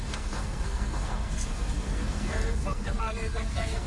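Inside a car driving up a rough, broken hill road: a steady low rumble of the engine and tyres.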